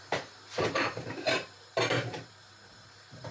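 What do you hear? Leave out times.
Kitchenware clattering.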